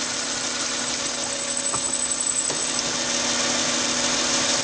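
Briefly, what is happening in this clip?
Chinese mini lathe starting up and running steadily while a twist drill in the tailstock chuck drills into a brass bar, cutting the core hole for an 8 mm thread. A steady high whine runs over the motor's hum.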